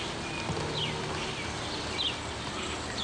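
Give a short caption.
Water from a rock fountain's spray jets rushing steadily.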